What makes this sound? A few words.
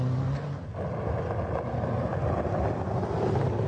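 truck engine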